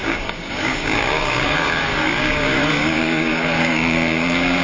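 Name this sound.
motorcycle engine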